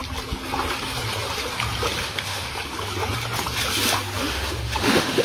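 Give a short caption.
Muddy river water splashing and sloshing around men wading chest-deep and working a hand net with a large fish in it.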